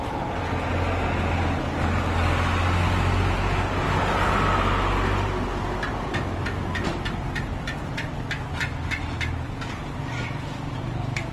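Street traffic: a motor vehicle engine hum with road noise that swells and fades between about two and five seconds in. From about six seconds in comes a quick, irregular run of sharp clicks.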